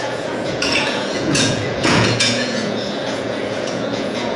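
Kitchen clatter as ingredients are tipped into a plastic blender jug: several short knocks and clinks of cups and utensils against the jug, the loudest about two seconds in.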